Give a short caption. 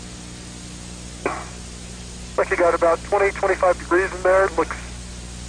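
Voices over a narrow-band space-to-ground radio loop, in short clipped bursts with pauses, over a constant hiss and a steady low hum.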